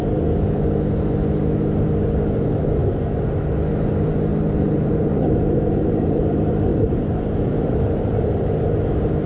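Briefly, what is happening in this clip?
Sea-Doo Wake Pro 230 personal watercraft running at steady speed, its engine a constant drone heard from a camera on the bow, with spray from the hull hissing alongside.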